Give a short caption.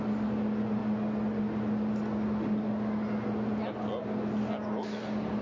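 Indistinct conversation at a table over a steady low hum, with a couple of light clinks of forks on plates.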